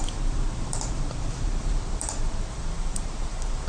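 About four faint, sharp computer mouse clicks, spaced about a second apart.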